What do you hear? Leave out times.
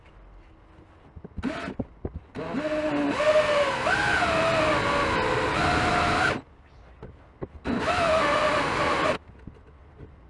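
A grinding disc spins with a steady whine against rusty steel.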